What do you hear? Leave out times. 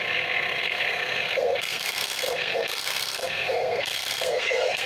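Small electric motors and gearboxes of an RC excavator whining as the boom, bucket and tracks move.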